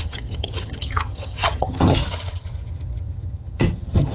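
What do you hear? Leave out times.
Close-miked chewing and crunching of a UFO wafer candy topped with kiwi popping boba: a quick run of crisp crackles and clicks.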